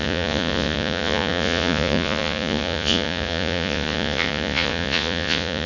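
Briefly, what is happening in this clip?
Metal ladle scraping and knocking against a wok while jajang sauce vegetables are stir-fried and tossed over a high gas flame, with a steady rushing of the burner and sizzling underneath.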